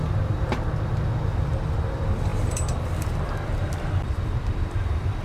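Steady low rumble of workbench room noise, with a few faint clicks.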